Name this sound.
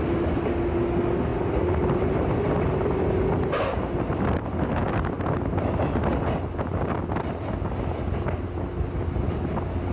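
train line breaker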